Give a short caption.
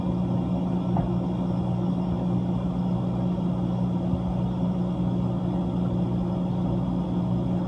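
Whirlpool ice machine's refrigeration compressor running steadily, an even low hum with a few fixed tones that does not change.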